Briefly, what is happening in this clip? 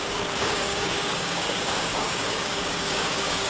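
Steady hum and hiss of factory-floor machinery, with a few light clicks and knocks scattered through it.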